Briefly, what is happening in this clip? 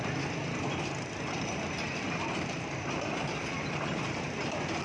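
Turning carousel running with a steady mechanical rumble and clatter.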